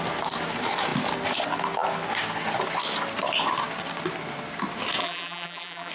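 Paperboard box being torn open and handled by hand: a sharp tear right at the start, then a run of short rustles and scrapes as the flaps and a small inner paper box are opened. Near the end, plastic bubble wrap crinkles as the wrapped item is pulled out.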